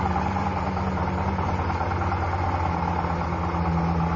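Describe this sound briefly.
Vintage Krupp Büffel truck's diesel engine pulling away under load.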